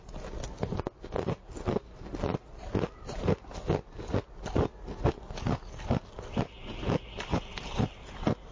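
Hard clear ice being chewed, a steady run of sharp crunches about two a second.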